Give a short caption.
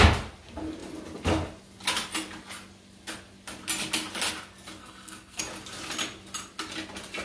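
Irregular knocks and light clatter of kitchen items being handled on a countertop.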